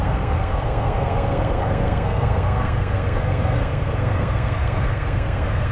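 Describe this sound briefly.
2005 Subaru WRX wagon's turbocharged flat-four engine running at a fairly steady road pace, with tyre and wind noise. The engine note shifts gently in pitch as speed changes.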